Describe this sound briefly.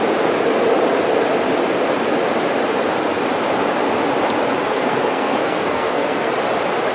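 Shallow river water rushing and babbling over a stony riverbed, a steady, even flow with no break.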